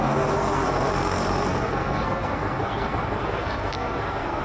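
Motorcycle engine running at low speed in slow street traffic, with a steady wash of road and traffic noise that slowly gets quieter.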